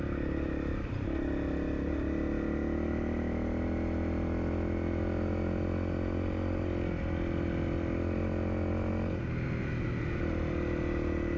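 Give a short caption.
Honda CRF250L's single-cylinder engine running under way at a fairly steady speed. Its note steps to a new pitch a few times as the throttle or gear changes.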